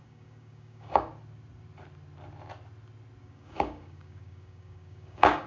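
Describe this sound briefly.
Knife blade cutting through a lemon and striking a wooden cutting board: four sharp chops, with a few fainter knocks between the first two.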